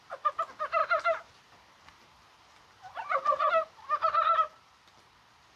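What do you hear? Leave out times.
Korean mountain brown frogs (산개구리) giving breeding calls.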